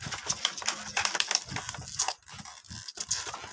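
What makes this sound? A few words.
plastic packaging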